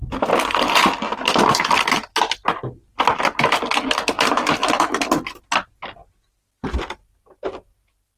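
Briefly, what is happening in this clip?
Toy packaging and plastic parts handled by hand: irregular crinkling, crackling and clicking in bursts.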